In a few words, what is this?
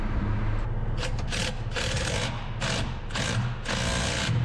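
power tool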